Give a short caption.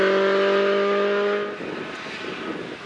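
Hill-climb race car engines revving hard, climbing in pitch through each gear with sharp drops at the gear changes, several times over. The loudness swells and fades as cars pass.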